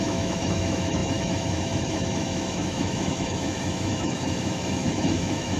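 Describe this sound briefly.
Train running along the track, heard from inside the front of the train.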